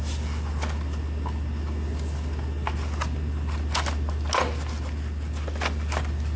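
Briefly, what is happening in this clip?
Cardboard box flaps rustling and scraping as new sealed lead-acid batteries are lifted out by hand.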